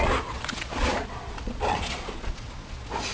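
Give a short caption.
A Rottweiler and a Dogo Argentino play-fighting: irregular breathy panting and scuffling.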